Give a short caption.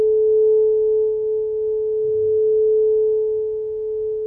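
Crystal singing bowl played by circling a wooden wand around its rim: one steady, pure ringing tone with a fainter higher overtone, gently swelling and easing in loudness.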